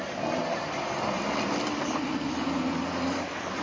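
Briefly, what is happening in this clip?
Classic Mini rally car's engine revving hard on a gravel slalom run.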